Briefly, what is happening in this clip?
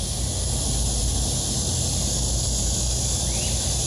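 Outdoor summer ambience: a steady high insect drone with a few faint bird chirps over a low rumble.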